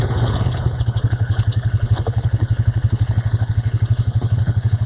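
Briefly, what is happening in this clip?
Side-by-side utility vehicle's engine running as it drives over gravel.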